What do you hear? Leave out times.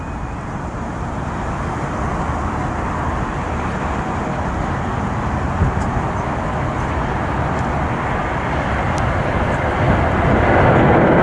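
Airliner flying past close by.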